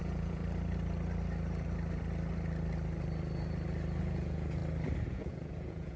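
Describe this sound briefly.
Motorcycle engine running at a steady low speed, an even low drone that holds one pitch.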